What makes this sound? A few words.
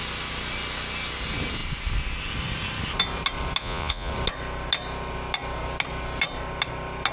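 angle grinder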